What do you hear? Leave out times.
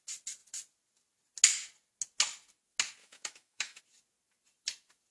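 Scattered plastic-and-metal clicks and knocks as a Magpul polymer shotgun forend is worked onto the metal action-bar assembly.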